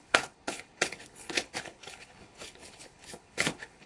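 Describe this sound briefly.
A tarot deck being shuffled by hand: packets of cards lifted and dropped onto the pile, giving irregular sharp slaps and clicks.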